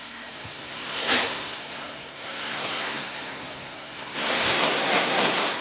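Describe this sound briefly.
Masses of plastic bags rustling and crinkling as they are gathered and moved, rising in about five surges.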